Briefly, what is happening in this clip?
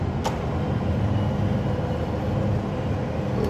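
Automated baking machine running: a steady mechanical hum with a few sharp clicks.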